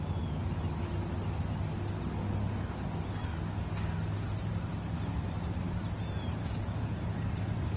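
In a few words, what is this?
birds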